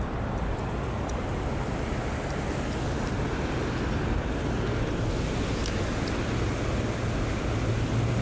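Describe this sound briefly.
Steady rush of flowing river water over a shallow riffle.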